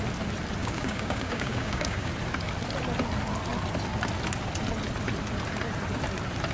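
Steady rain sound: an even hiss with scattered sharp drop clicks.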